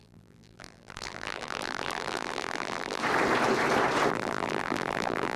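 Audience applauding, starting about half a second in and growing louder.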